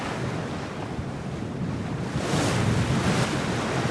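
Wind on the microphone and choppy sea splashing around a sailboat in tidal overfalls, louder from about halfway through.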